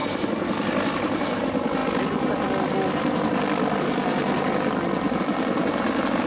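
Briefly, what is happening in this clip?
Westland Whirlwind HAR.10 helicopter in flight: its main rotor beats in a rapid, steady chop over the drone of its Gnome turboshaft engine.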